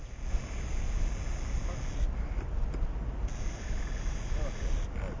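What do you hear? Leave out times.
Golf club striking the ball on a fairway shot.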